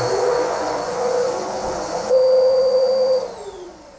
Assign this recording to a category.
Soundscapes > Indoors